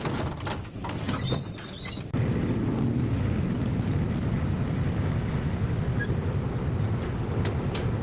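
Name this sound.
tractor engine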